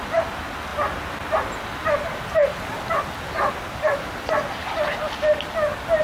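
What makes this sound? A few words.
dog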